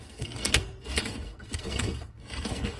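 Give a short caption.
Self-service hex key being worked back and forth in the socket on the underside of a garbage disposal to free the jammed grinding plate.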